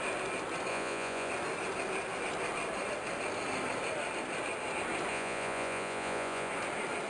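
G-scale model steam locomotive and log cars rolling along brass track, a steady running noise without a clear beat.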